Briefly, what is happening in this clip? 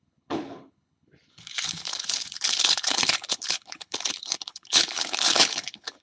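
Trading card box and its packaging being torn and pulled open by hand: a few sharp clicks and cracks.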